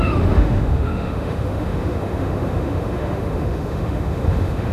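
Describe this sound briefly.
Steady low rumble of wind on the microphone.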